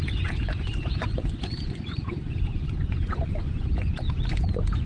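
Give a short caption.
Water lapping and splashing against a wooden boat's hull as it moves across the lake, with many small knocks and splashes.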